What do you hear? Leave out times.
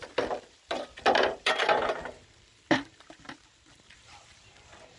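A steel wheelbarrow clattering as a wooden-handled shovel and broom are laid in its tray.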